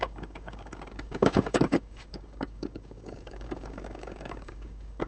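Small metal clicks and taps as the rear handle's threaded rod, brass nut and screw are fitted and tightened on a Stanley Bailey No. 5 hand plane. A cluster of sharper clacks comes about one and a half seconds in, and a softer scraping follows later.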